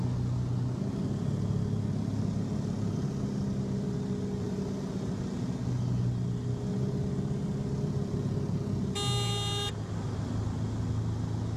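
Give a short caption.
Single-engine light aircraft's propeller engine droning steadily inside the cockpit during approach and landing.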